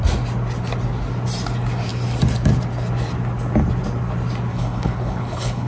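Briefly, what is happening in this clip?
Handling noise from a plastic Hansshow instrument cluster display being turned over in the hands: light rubs, taps and clicks.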